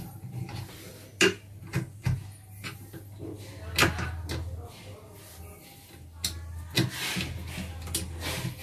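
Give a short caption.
Screwdriver and hand-handling noises at the loose drive motor of a CNY portable embroidery machine: scattered clicks, small knocks, scraping and rubbing as the screws and motor mount are worked.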